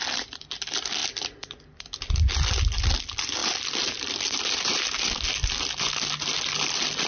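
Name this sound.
plastic bag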